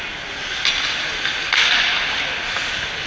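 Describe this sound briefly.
Ice hockey arena sound.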